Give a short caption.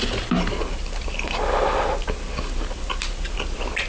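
Close-miked eating of phở bò rice noodles: soft mouth and chewing sounds with a few small clicks, among them a snip or two of kitchen scissors cutting the noodles.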